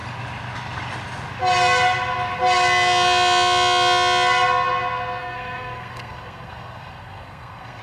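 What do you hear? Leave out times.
A train rumbles past on the rails, its sound slowly fading.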